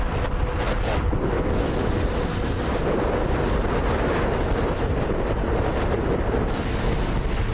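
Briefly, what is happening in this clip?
Loud, steady wind noise rushing over the microphone.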